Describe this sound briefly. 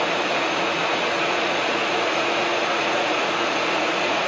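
Countertop blender running steadily at full speed, blending a spinach and peanut butter smoothie with ice.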